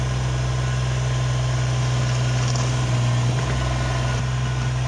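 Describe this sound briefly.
Diesel engine of a compact loader or tractor running steadily, a constant low drone that dips briefly a few times.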